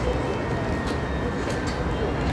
schauspiel köln - vor der vorstellung, aussen / before the show, outside
menschen warten auf den beginn der vorstellung, 4711 glockenspiel im hintergrund
people waiting for the show, 4711 chime in the background